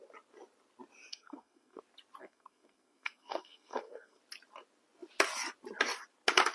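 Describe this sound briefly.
Close-miked chewing and mouth sounds of someone eating momos and spicy noodles, a run of short wet clicks.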